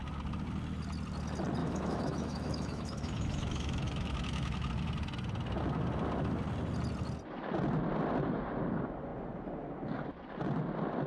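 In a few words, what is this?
snoring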